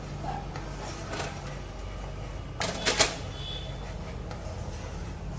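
Wooden spatula stirring and scraping in a non-stick kadai of melted butter, with light clicks and a couple of sharp clacks about two and a half seconds in, over a steady low hum.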